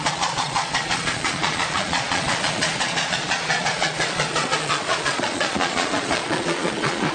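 Steam locomotive working hard out of a tunnel, exhaust chuffing rapidly at about six beats a second.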